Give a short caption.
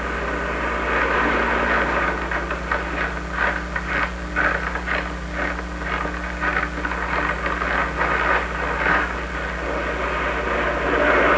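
Worn old-film soundtrack with a steady low hum and hiss.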